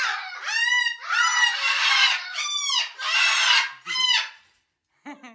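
Moluccan cockatoo screaming: about six loud screams in quick succession, each rising and falling in pitch, then a short pause and a quieter, lower call near the end.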